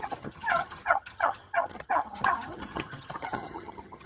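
Domestic turkey calling: a series of about six short notes, each falling in pitch, over about two seconds.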